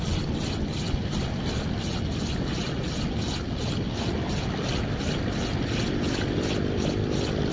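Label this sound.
fishing reel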